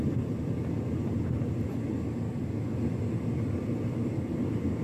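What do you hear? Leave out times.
Hotpoint Ultima S-line tumble dryer running early in a Turbo Dry cycle: a steady, even rumble of the motor and the drum turning a load of clothes.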